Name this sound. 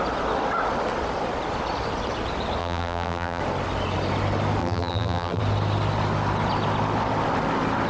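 bird call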